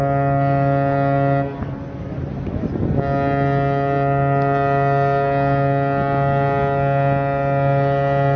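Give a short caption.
Ship's horn of the passenger ferry M/V St. Thomas Aquinas.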